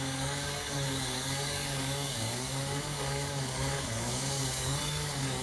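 Two-stroke chainsaw running steadily, its engine note wavering slightly in pitch now and then.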